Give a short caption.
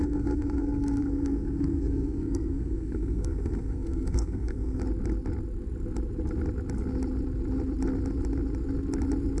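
Continuous low wind-and-road rumble from riding along a highway shoulder, with a steady hum that drifts slowly up in pitch.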